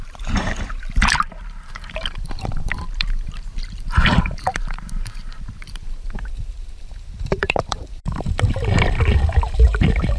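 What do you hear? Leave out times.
Water sloshing and gurgling around an underwater camera, broken by irregular sharp clicks and knocks.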